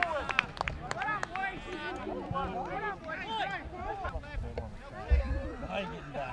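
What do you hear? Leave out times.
Rugby league players and sideline spectators calling and shouting, several voices overlapping.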